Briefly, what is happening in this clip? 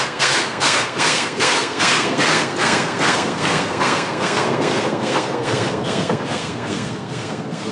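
Geared steam locomotive working.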